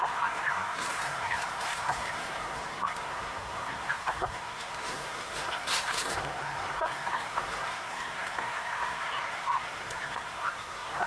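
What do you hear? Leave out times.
A flock of brown hens clucking quietly while they peck at scattered grain, with many short, sharp ticks and blips scattered throughout.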